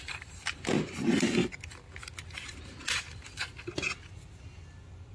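Scattered sharp plastic clicks and knocks as a scooter's key switch housing is handled and fitted onto the handlebar tube. The loudest knock comes about a second in, with a short rustle after it, and another sharp click near three seconds.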